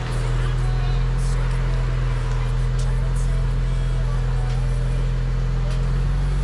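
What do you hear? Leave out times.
Audi S5's turbocharged V6 engine idling steadily, a low, even hum; the owner says the engine runs a little rough.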